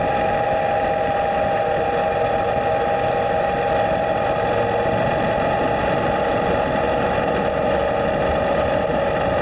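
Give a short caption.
A motorcycle cruising at steady speed, most likely a Yamaha Super Ténéré with its parallel-twin engine, over a constant rush of riding wind on a bike-mounted camera.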